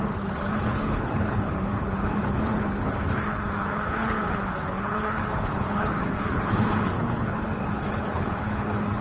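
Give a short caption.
Multirotor drone's motors and propellers whirring steadily, the pitch wavering up and down as the drone adjusts its flight.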